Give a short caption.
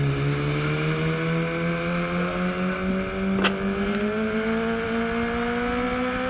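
2013 BMW HP4's inline-four engine heard onboard under racing throttle.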